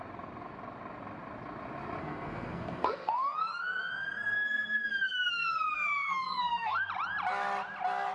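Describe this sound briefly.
Scania P360 fire engine running in the bay and growing louder as it moves off.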